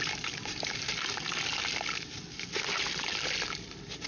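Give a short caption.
Dry, crumbly clumps being crushed by hand and dropped into a bucket of water: irregular crunching and crackling mixed with splashing, sloshing and powder pouring into the water.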